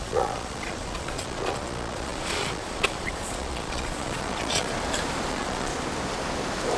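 Light clicks and scrapes of a metal spoon in a frying pan and against a wooden plate as food is served, scattered over a faint steady background.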